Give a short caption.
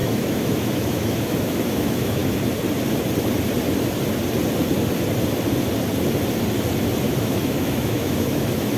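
Steady rushing of a small cascade pouring into a river pool, mixed with falling rain.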